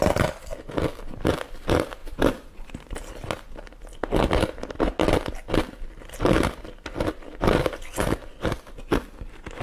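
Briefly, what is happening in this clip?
A person biting and chewing hard, clear ice, an unbroken run of sharp, brittle crunches as the pieces crack between the teeth.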